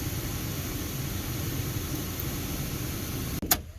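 Steady rumble of a car driving, with engine and road noise. It cuts off abruptly about three and a half seconds in and is followed by a few sharp clicks.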